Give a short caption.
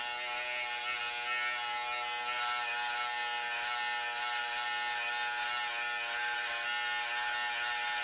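Electric hair trimmer running continuously at a steady pitch while it is worked against the scalp.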